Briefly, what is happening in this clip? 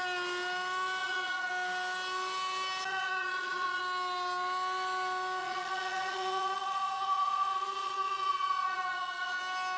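A jigsaw cutting through a wooden board.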